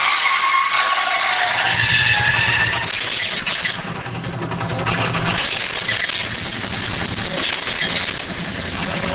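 Stunt vehicle in a staged action run: tires screeching at the start, then an engine running loud and low. Several sharp cracks and bangs follow later.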